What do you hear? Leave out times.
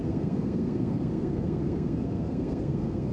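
Steady cabin noise of an Airbus A320-216 in flight, heard from a window seat by the wing: an even, low drone from its CFM56 engines and the airflow over the fuselage.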